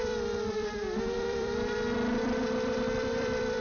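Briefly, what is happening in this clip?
FPV racing quadcopter's electric motors and propellers whining steadily as it flies low, the pitch wavering slightly with the throttle.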